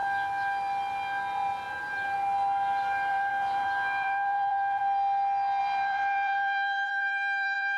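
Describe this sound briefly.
Several outdoor warning sirens, the nearest a Federal Signal 2001-130 rotating siren, sounding the steady Alert signal together as overlapping held tones.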